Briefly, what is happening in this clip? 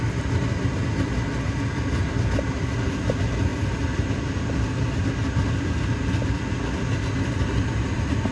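Pot of chicken sinigang boiling on the stove: a steady low rumble.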